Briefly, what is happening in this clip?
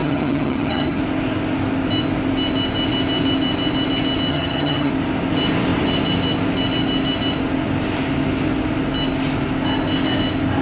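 Radio-frequency skin-tightening machine beeping as its touchscreen is pressed.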